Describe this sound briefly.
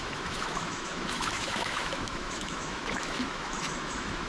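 Irregular splashing as a hooked brown trout is played to the landing net in a shallow river, over the steady rush of flowing water.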